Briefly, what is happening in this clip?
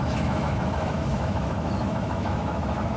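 Mother cat purring steadily while nursing her newborn kittens, a continuous low rumble. A few faint, short, high squeaks and a small click sound over it.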